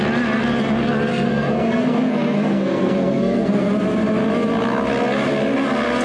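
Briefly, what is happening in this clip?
Engines of several side-by-side UTV race cars revving as they race around the track, with overlapping engine notes rising and falling in pitch.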